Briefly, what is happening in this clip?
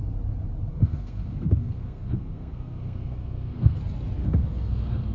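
Low, steady vehicle rumble heard from inside a car's cabin in slow traffic, with a few light knocks.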